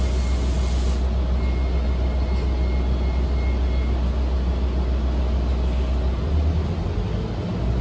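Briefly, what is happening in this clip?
City bus heard from inside the cabin while driving.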